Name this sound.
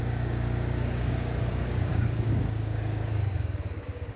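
vehicle engine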